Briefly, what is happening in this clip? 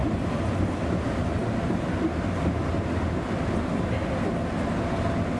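Steady running rumble inside a moving elevated train carriage, with faint voices in the background.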